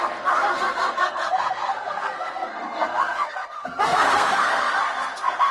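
People laughing and snickering without a break, louder from about four seconds in.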